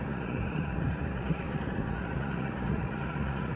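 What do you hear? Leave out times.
Model subway train running along its track, heard from a camera riding on it: a steady motor whine over a continuous rumble of wheels on rail.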